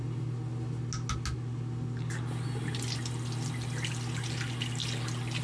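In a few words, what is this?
faucet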